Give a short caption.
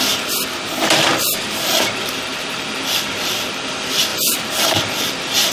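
Scattered knocks and clicks from a sewer inspection camera and its push rod being fed down a pipe.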